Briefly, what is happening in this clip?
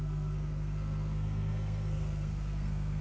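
Allis Chalmers C50 forklift engine idling steadily.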